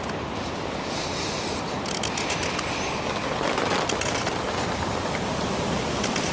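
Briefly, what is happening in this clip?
Hook knife scooping shavings out of the bowl of a green-wood spoon.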